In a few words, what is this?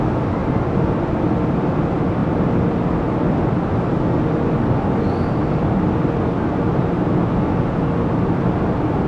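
station ambience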